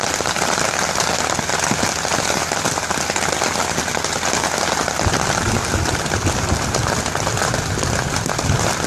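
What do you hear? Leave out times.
Rain falling steadily on a nylon tent, heard from inside, a dense hiss of fine drop ticks.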